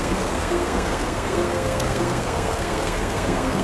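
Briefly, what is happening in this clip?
Steady rain falling on tropical foliage and paving, an even patter of raindrops.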